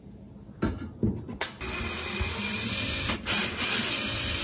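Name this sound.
cordless drill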